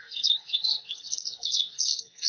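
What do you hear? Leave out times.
A dense, continuous chorus of many small birds chirping rapidly.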